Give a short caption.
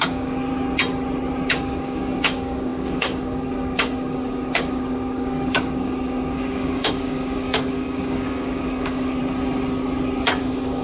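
A hammer strikes the steel coupling clamp on a concrete pump truck's discharge pipe about two dozen times, in sharp metal blows at uneven intervals, knocking the clamp tight on the pipe joint. Underneath runs the steady drone of the pump truck's engine.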